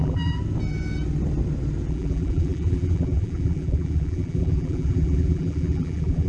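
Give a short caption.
Motorcycle and trike engines running steadily on a group ride.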